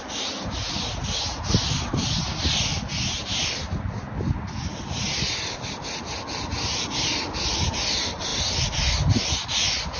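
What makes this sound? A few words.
scrub brush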